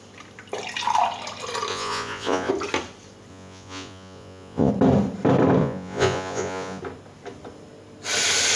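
Water poured from a plastic filter pitcher into a mug. A few seconds later come loud knocks and clatter, and near the end a steady hiss starts abruptly.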